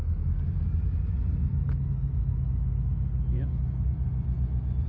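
Diesel switcher locomotive running, a steady low rumble as it begins to back up.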